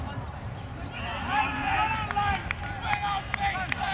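Voices shouting across a rugby pitch during open play, loud calls starting about a second in, with a few sharp ticks among them.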